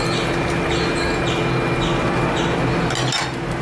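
Dissolved custard mixture poured from a bowl into an enamel pot of hot milk, over a steady hiss. About three seconds in come a few quick clinks of the bowl against the pot.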